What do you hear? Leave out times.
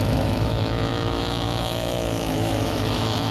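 A pack of Slingshot dirt-track race cars with small engines running hard around the oval.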